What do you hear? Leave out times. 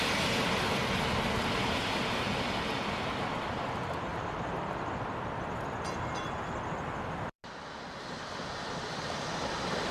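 PCC streetcar rolling past at low speed: steel wheels rumbling on the track, with a run of sharp clicks over the rail joints.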